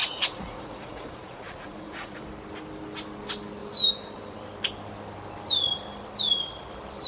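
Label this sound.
blackbird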